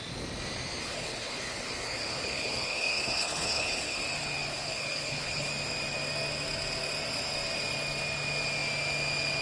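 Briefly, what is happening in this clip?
ArtTech UFO, a small battery-powered coaxial RC helicopter in a disc-shaped shell.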